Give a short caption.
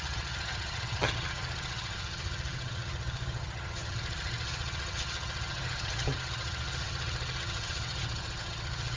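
Small gasoline engine of a portable bandsaw sawmill idling steadily, with occasional light knocks as the log is levered and clamped on the steel mill bed.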